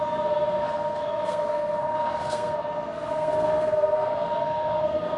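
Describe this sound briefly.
Supermarket refrigerated and freezer display cases humming, two steady tones held over a low haze of store noise, with a few faint ticks.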